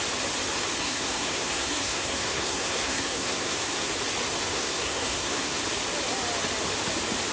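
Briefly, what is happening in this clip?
Waterfall pouring down a rock face onto rocks: a steady, even rush of falling water.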